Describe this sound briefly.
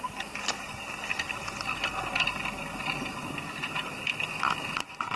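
Garden-scale model train running along outdoor track, with irregular clicks and rattles from its wheels and wagons.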